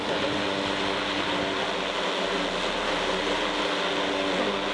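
Large DJI quadcopter drone flying overhead: a steady propeller buzz with several steady whining tones, cutting in suddenly at the start.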